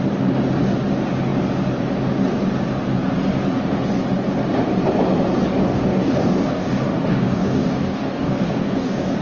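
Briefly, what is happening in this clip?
Toronto subway train running at speed, heard from inside the car: a steady rumble of wheels on rail.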